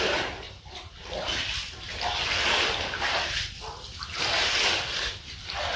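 Shallow water splashing and sloshing as hands sweep and scoop through it on a flooded floor, in repeated bursts about once a second.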